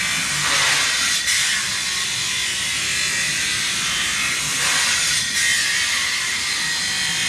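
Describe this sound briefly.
Circular saw with an abrasive blade cutting through steel street grating: a steady, high-pitched grinding.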